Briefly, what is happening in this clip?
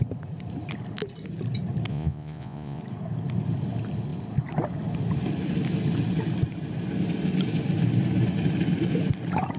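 Underwater sound picked up through a camera's waterproof housing: a steady muffled low rumble of water, with scattered sharp clicks and crackles.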